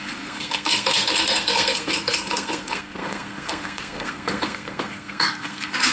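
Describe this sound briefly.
Hand-tool work on a homemade band saw's steel frame: metal parts clicking, scraping and rubbing as screws and a threaded tensioning rod are turned. The sound comes in irregular bursts of fast clicks.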